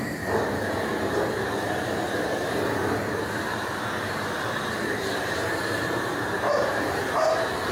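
A dog barking twice, in quick succession, about six and a half seconds in, over a steady rushing noise.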